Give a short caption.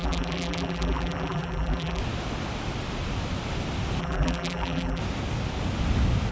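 Large surf crashing against a lava-rock sea cliff.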